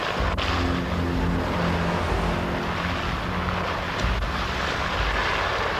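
Helicopter in flight: a steady, loud rush of rotor and engine noise.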